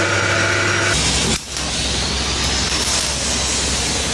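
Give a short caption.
Arc welding on a steel office-chair wheel base: a steady low hum with scattered metal clinks.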